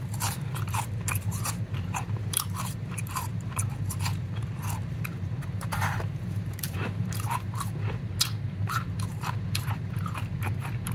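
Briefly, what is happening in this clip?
Powdery frozen ice being bitten and chewed: a continuous run of irregular crunches, over a steady low hum.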